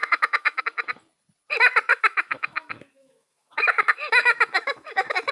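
Thinkway Toys Minion Stuart talking figure playing its recorded laughter through its built-in speaker: rapid, high-pitched cackling in three bursts, the last the longest.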